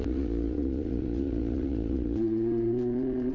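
Motorcycle engine running with a steady note. A little past halfway the sound changes and the engine note climbs slowly as the bike accelerates.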